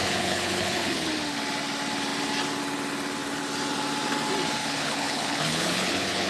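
Mahindra 575 DI tractor's four-cylinder diesel engine working under load, pulling a loaded sugarcane trolley through a wet field. About a second in its note drops as the engine lugs down, and it picks back up near the end.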